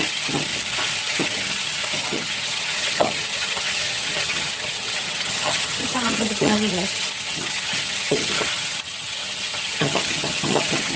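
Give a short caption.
Fried rice with shredded chicken sizzling in a frying pan over a high flame, with a wooden spatula scraping and knocking against the pan at irregular intervals as it is stirred and tossed.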